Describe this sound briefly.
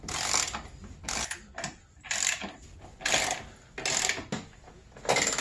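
Hand ratchet wrench tightening the chaincase (drop case) cover bolts on a snowmobile.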